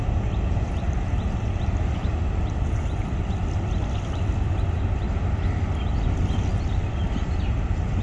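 Steady low rumble of outdoor background noise by a river, with a faint regular ticking about three times a second that fades out about halfway through.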